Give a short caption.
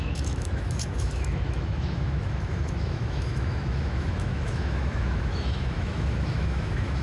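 Steady low outdoor background rumble.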